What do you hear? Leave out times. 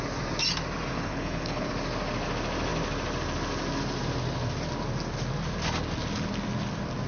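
Peterbilt concrete mixer truck's diesel engine running steadily.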